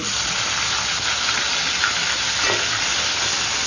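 Chopped tomato dropped into hot oil with cumin seeds in an aluminium pot, starting a steady sizzle just after the start, with a spatula stirring through it.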